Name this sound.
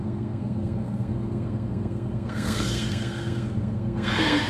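breathing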